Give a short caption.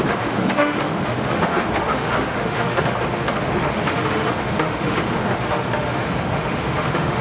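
Steam roller driving slowly over gravel: its steam engine working and its iron rolls crunching on the gravel, a steady mechanical noise throughout.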